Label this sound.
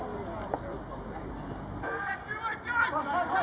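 voices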